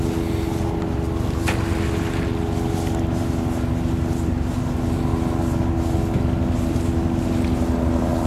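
A steady motor hum holding a few fixed tones, over a low wind rumble on the microphone, with one brief click about one and a half seconds in.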